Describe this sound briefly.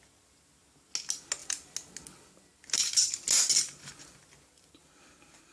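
A small metal blade scraping and prying at hot-melt glue holding a circuit board and connector inside a plastic speaker housing, in short scratchy bursts with gaps between, and small clicks and knocks of metal tools.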